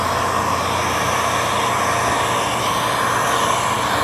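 Heat gun blowing steadily: an even hiss of hot air over a low motor hum, heat-shrinking window tint film to the curve of a car windshield.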